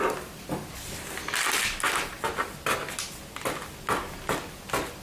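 Serrated knife sawing through raw bread dough down to the baking paper beneath: a run of short scraping strokes, loudest about one and a half seconds in.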